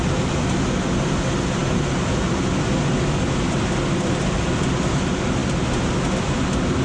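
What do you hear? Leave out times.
Steady rush of air streaming past the cockpit of a Schweizer SGS 2-32 glider in flight, loud and unchanging throughout.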